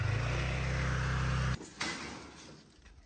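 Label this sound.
motor scooter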